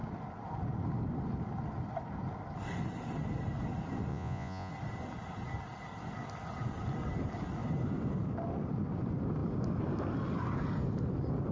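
Wind rumbling on the microphone and road noise from riding a bike through city traffic. A steady high whine with extra hiss joins in about three seconds in and drops away near nine seconds.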